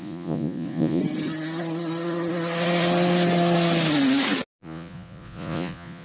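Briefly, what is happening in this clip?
Dirt bike engines across short clips.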